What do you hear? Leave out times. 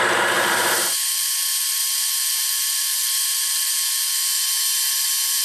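Metal lathe taking a boring pass with a heavy boring bar, cutting smoothly.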